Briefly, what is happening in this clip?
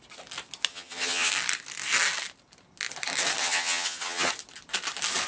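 Two long latex twisting balloons rubbing and squeaking against each other and the fingers as they are bent and twisted together into a three-finger twist.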